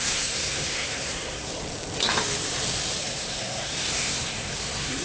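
Meat sizzling and frying in a steel skillet with wine just poured in, being stirred and turned with tongs over a wood fire; one sharp knock of the tongs against the pan about two seconds in.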